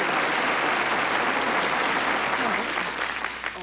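Audience applauding, tapering off near the end.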